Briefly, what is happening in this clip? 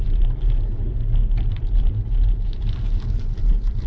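Low rumble of wind buffeting and tyre noise picked up by a GoPro riding on a bicycle along a paved path, with scattered clicks and rattles from the bike.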